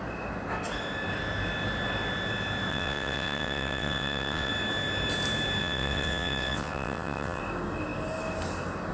Soundscapes > Urban
Nightsounds NKC
A very short soundscape recorded on a Samsung Galaxy of the sounds at night in an African city. Prominent birdsong, a water pump whirring and passing traffic.